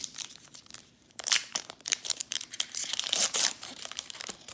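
Foil wrapper of a Pokémon trading card booster pack torn open and crinkled by hand: a run of sharp rips and crackles, loudest in the middle.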